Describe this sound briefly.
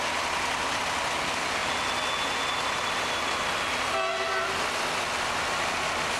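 Diesel multiple unit running at a standstill, a steady loud engine and machinery noise.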